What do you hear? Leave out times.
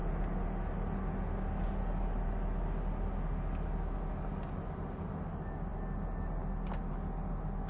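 Steady low drone of an idling diesel engine on a standing passenger train, easing off slightly.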